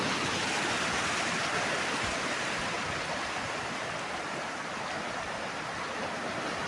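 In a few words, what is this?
ocean waves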